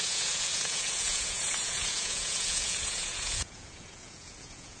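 Ćevapi sizzling and frying in a stainless steel pan over a gas canister burner. The sizzle cuts off suddenly about three and a half seconds in, leaving a much quieter, faint hiss.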